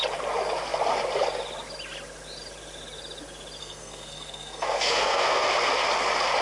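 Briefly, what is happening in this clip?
Waterhole ambience.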